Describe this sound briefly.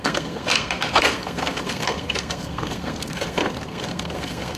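Small cardboard boxes and plastic HO-scale model train cars being handled: irregular clicks, taps and rustles as a car is slid out of its worn box and a box is picked up and opened.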